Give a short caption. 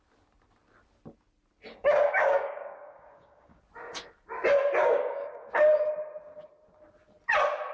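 Dog barking at a closed door, about ten barks in short runs with pauses between, each ringing on in a tiled corridor. It is the bark alert of a search dog signalling that it has located its target behind the door.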